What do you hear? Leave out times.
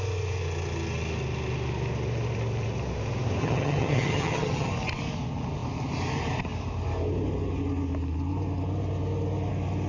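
Dirt late model race car's V8 engine heard from inside the car, running hard at high revs with wind and tyre noise.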